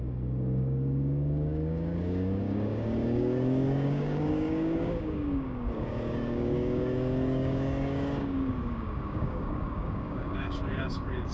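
Car engine accelerating hard, its pitch climbing through one gear, dropping at a quick upshift a little past four and a half seconds in, climbing again, then falling away as the throttle is lifted.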